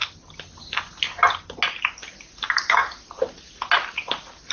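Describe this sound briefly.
Close-up wet slurping and smacking of soft jelly sucked off a plastic spoon and chewed: a quick, irregular run of short wet clicks and squelches.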